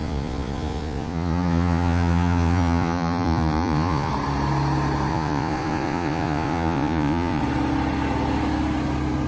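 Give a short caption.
Engine of an antique Lorain cable-operated backhoe running as it digs.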